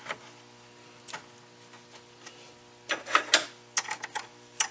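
Wrench clinking and clicking against a car battery's negative terminal as the cable clamp is refitted and its bolt tightened: scattered metallic ticks, a loud cluster a little past three seconds in and a run of them after four seconds. A steady low electrical hum runs underneath.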